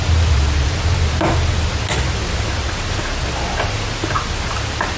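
Steel teaspoon clinking against a glass beaker while stirring a thick paste of tobacco wetted with propylene glycol: two clear clicks about one and a half seconds in, less than a second apart, then a few fainter ticks.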